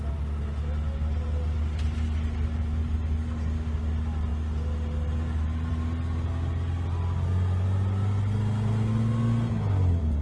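Classic car's engine heard from inside the cabin while driving, pulling steadily with its pitch slowly rising, then the engine note drops sharply about nine and a half seconds in.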